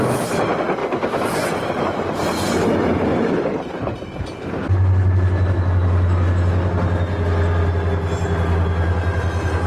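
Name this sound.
passenger train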